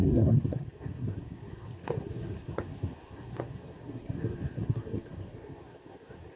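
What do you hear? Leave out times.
Footsteps on stone steps.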